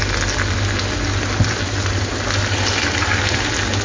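Kuymak cooking in a pan on low heat, its separated butter sizzling faintly with light crackles over a low steady hum. A soft knock about one and a half seconds in.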